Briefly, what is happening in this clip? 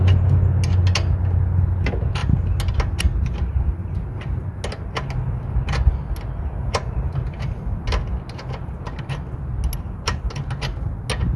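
Small ratchet wrench clicking, with light metal clinks, in irregular bursts as it backs out the square-drive oil drain plug of a Briggs & Stratton EX1900 mower engine. A low steady rumble runs underneath.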